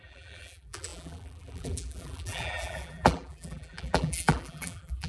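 Hands working stiff electrical wires at an outlet box: faint scraping and rustling, with several sharp clicks and taps in the second half.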